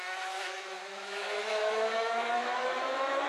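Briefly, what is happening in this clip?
Racing sidecar outfit's four-stroke, four-cylinder 600cc engine at full throttle, its pitch climbing steadily as it accelerates.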